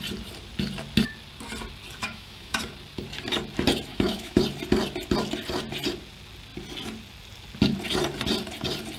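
A utensil stirring thick cake batter in a stainless steel pot, scraping and tapping against the metal sides in quick repeated strokes, with a brief lull about five and a half seconds in.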